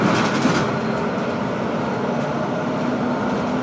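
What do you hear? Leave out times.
Inside a city bus at speed: steady engine and road noise with a constant hum, and a few brief knocks or rattles.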